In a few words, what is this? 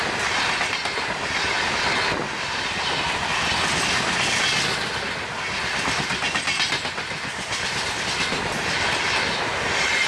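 train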